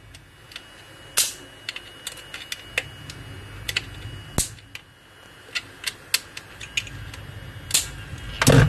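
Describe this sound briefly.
Scattered sharp clicks and snaps of a metal tweezer tool prying at and handling the small plastic parts of an opened beard trimmer, about a dozen at uneven intervals. Underneath is a faint steady hum, from the trimmer's motor still running because it cannot be switched off.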